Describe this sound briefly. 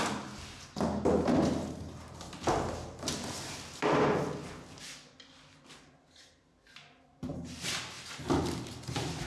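Cardboard packaging being handled and torn open: flaps scraping and rustling.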